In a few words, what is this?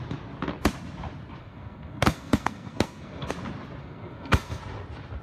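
fireworks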